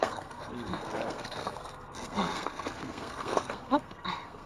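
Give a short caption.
Plastic candy wrappers and bags rustling and crinkling as hands rummage through packaged Christmas candy, with scattered sharp crackles.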